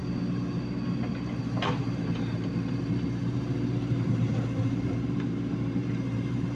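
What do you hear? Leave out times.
Komatsu PC75UU mini excavator's diesel engine running steadily while its bucket scrapes and knocks against soil and rock.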